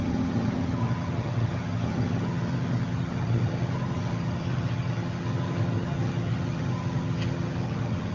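A steady low mechanical hum, with a faint short high beep repeating about every one and a half seconds.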